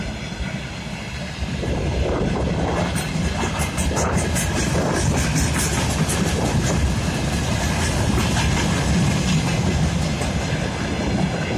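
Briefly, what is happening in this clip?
Freight wagons of a mixed freight train rolling past close by: a continuous rumble of steel wheels on the rails, clattering over rail joints with scattered sharp metallic clicks.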